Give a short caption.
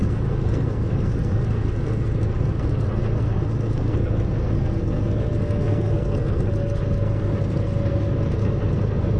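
Engine of a snow-ploughing vehicle running steadily: a constant low hum with a faint steady whine above it.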